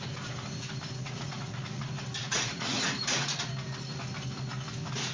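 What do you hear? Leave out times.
Forging power press running with a steady hum.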